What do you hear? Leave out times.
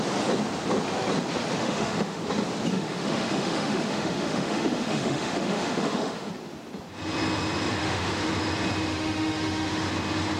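Freight trains passing close by: the steady rumble and clatter of diesel locomotives and auto-rack cars on the rails.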